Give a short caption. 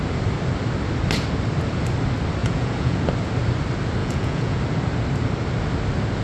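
Wood fire burning in a metal fire pit: a steady low rush with a few sharp pops and cracks from the burning logs.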